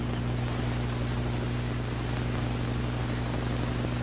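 Steady low hum under an even hiss, the background noise of the recording with nothing else going on, and one faint click about four seconds in.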